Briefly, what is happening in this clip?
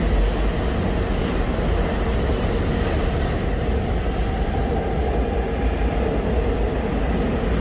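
Subway train running past the platform: a loud, steady rumble of wheels on rails.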